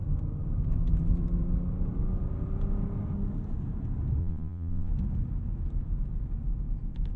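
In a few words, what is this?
car engine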